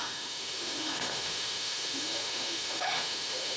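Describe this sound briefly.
Sliced onions sizzling steadily as they fry in hot oil in a metal pot, with a few sharp metallic clinks of a spoon against the pot.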